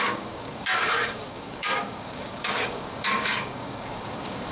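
A metal spatula scrapes five times across the steel top of a Blackstone griddle, scooping a pile of grilled onions to one side. Under the scrapes, burger patties and onions sizzle steadily.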